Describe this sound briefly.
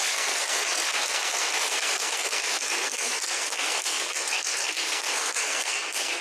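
Audience applauding.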